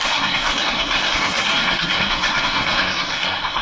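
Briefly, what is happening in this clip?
Steam locomotives, tank engines and a 2-8-2, working hard as a heavy passenger train climbs away from a station with a banking engine pushing.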